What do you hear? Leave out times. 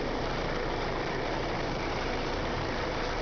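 Medevac helicopter with a ducted (fenestron) tail rotor, its turbine engines and rotor running at take-off power as it lifts off and climbs overhead. A loud, steady rush of rotor and engine noise.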